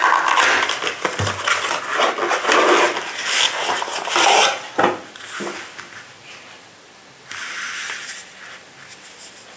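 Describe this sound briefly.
Handling noise as a cardboard box of rifle cartridges is opened and its cartridge tray slid out: rustling, scraping and light clicks.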